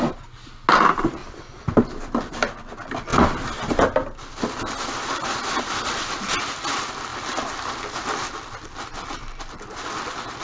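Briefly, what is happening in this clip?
A sealed cardboard box being opened.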